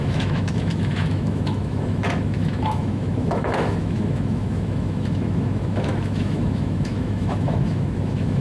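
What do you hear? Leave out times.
Rummaging in a bag for a new whiteboard marker: scattered light clicks and rustles of the bag and markers being handled.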